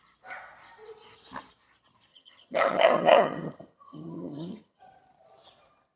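A dog barking in a few short bouts; the loudest comes a little over two seconds in, followed by a lower, shorter one.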